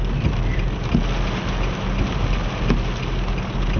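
Strong wind and rain against a car, heard inside the cabin: a steady rushing noise with a low rumble and a few soft thumps.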